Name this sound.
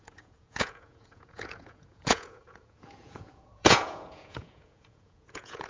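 rifle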